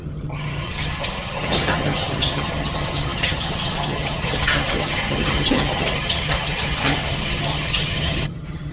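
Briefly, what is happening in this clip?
Water running from a kitchen tap into a sink, with a few light clinks of washed kitchenware.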